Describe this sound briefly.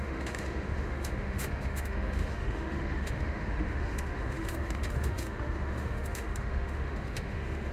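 Scattered small crackles and clicks of cooked shellfish shell being cracked and peeled by hand, and of chewing, over a loud, steady low rumble.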